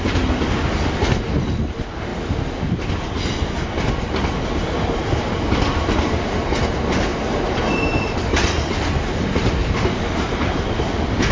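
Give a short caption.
Freight train of covered hopper wagons rolling past close by: a steady rolling noise with wheels clicking over the rail joints.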